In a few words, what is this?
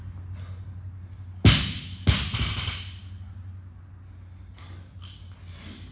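barbell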